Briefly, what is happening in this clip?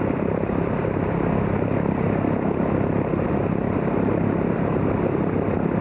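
Ilyushin Il-14's 14-cylinder Shvetsov ASh-82 radial engine idling steadily during warm-up, its propeller turning.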